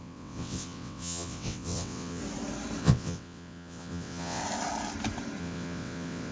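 A phone camera handled inside a car: rubbing, rustling and small knocks, with one sharp knock about three seconds in, over a steady low hum.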